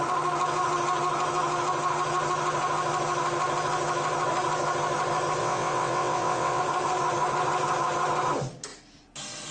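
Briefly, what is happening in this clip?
Metal lathe running steadily with a whining gear tone while cutting an aluminum part.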